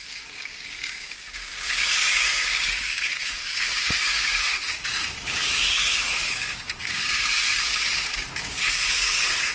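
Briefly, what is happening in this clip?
Skis carving turns on hard-packed groomed snow: a scraping hiss that builds as speed picks up.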